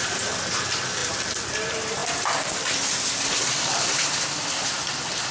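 Small rattan rocking chair rocking on a concrete floor, giving a few sharp knocks, the loudest about two and a half seconds in, over a steady high hiss.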